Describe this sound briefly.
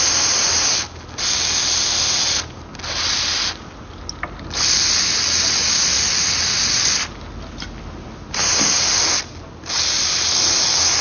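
Aerosol spray lubricant (WD-40) hissing out of a thin extension straw onto a rusty adjustable wrench's adjuster, in eight separate bursts.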